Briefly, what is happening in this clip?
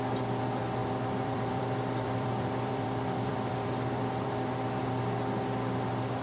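Steady hum of running laboratory equipment, with several constant tones held throughout. A few sharp clicks of small tools being handled at the optical table.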